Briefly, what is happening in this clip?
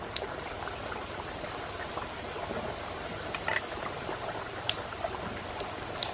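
Splashing and sloshing as fish are washed by hand in a shallow stream, over the steady wash of running water, with scattered short sharp splashes or clicks.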